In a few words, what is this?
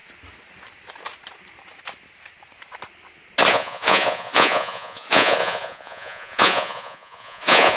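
shotgun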